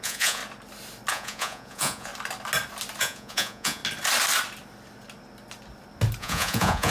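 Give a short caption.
Toy electric M4-style rifle clicking and rattling in quick irregular bursts as it is handled and worked, over a faint steady hum.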